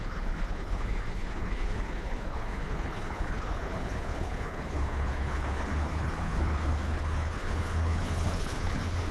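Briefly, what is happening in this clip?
City street ambience: road traffic running past, with people's voices in the background.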